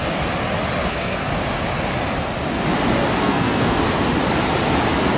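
Temperance River rushing through its rocky gorge below the footbridge: a steady rush of moving water that grows a little louder about halfway through.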